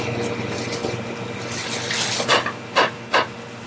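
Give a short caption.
Bakery work sounds: a steady machine hum under scattered sharp clicks and knocks of kitchen clatter.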